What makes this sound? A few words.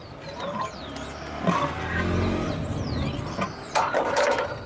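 vehicle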